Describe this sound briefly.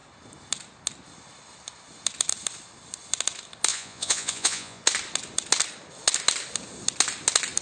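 Cannon 'Flying Ants' firework fountain burning with a hiss and rapid, irregular crackling pops.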